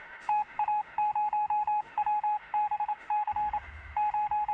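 Morse code: one high beep keyed on and off in quick runs of short and longer pulses, with a low hum joining about three and a half seconds in.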